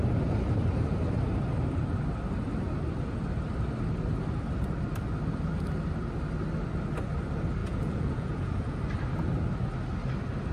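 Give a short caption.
2003 Mercedes-Benz SL500's V8 idling with a steady hum while the retractable hardtop closes.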